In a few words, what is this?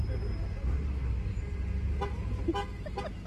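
bus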